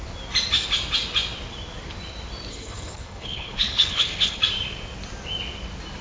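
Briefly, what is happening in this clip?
Woodland songbirds singing.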